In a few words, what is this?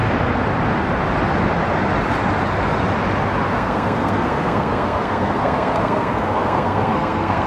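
road traffic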